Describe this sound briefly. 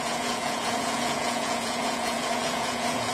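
Centre lathe running under power, turning a mild steel bar, with the cutting tool feeding along it in a straight-turning cut. It gives a steady machine hum with two even tones.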